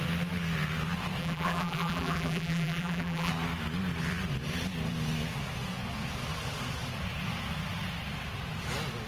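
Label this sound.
motorcycle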